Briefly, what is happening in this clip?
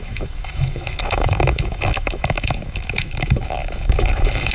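Underwater sound of a river dive.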